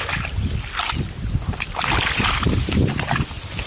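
Bare feet squelching and sloshing in wet mud, with tall grass swishing against the legs, in irregular steps about every half second.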